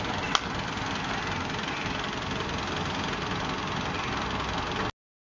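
Steady street noise of vehicle engines running, with a single sharp click about half a second in; the sound cuts off abruptly near the end.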